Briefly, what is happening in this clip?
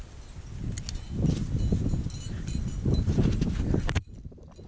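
Climbing hardware racked on a harness (cams and carabiners) jingling and clinking as a climber jams up a granite crack, over heavy irregular low buffeting on the camera's microphone.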